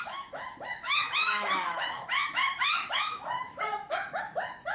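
Four-to-five-week-old puppies yipping and whining: a rapid, unbroken string of high-pitched calls, several a second, with a longer wavering whine about one and a half seconds in.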